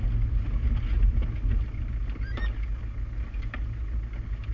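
Land Rover Defender 90 diesel engine running as the vehicle drives slowly over a rutted dirt track, a steady low rumble with scattered knocks from the bumps. There is a brief high squeak about halfway through.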